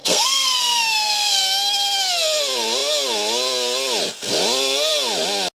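Pneumatic cut-off wheel running loud, grinding through rusted steel at the exhaust flange behind the catalytic converter, throwing sparks. Its high whine sags in pitch and wavers as it cuts, drops out briefly near the end, picks up again and then cuts off suddenly.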